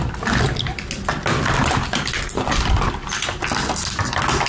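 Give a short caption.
Stiff clear plastic blister packaging crinkling and crackling as it is handled and pulled apart, a dense, irregular run of sharp crackles and clicks.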